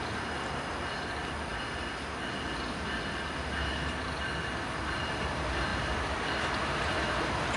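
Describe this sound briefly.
CSX freight train approaching and growing steadily louder, with a steady low drone.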